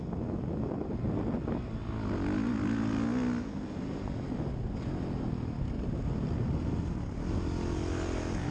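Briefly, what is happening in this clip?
2016 Suzuki RM-Z450's single-cylinder four-stroke engine revving up and down through the gears while the bike is ridden around a motocross track.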